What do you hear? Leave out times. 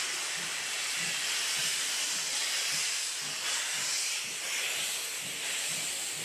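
Steam locomotive 58654, a JNR 8620-class engine, working hard.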